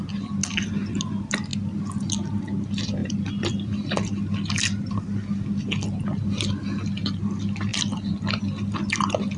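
Two people chewing and biting into soft pizza, with small irregular mouth clicks and smacks, over a faint steady low hum.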